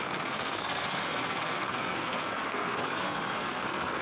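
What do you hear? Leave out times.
Fishing boat engines running steadily, an even mechanical drone that holds without a break.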